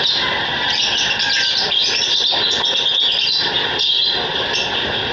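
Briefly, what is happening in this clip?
Aviary birds, lovebirds among them, chirping and chattering: a dense stream of short, high-pitched chirps over steady background noise.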